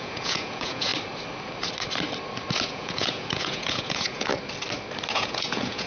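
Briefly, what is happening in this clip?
Trading cards being handled and slid through one by one: an irregular run of sharp paper flicks and rustles, with quieter stretches between busier spells.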